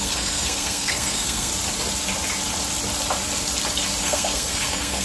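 Breaded pork chop deep-frying in hot oil: a steady sizzle with scattered small pops.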